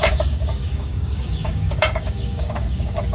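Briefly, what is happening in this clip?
Hand-tool assembly on a small engine: scattered clicks and clinks of bolts, wrenches and a nut driver, and the plastic blower housing knocking as it is fitted and its bolts are started by hand.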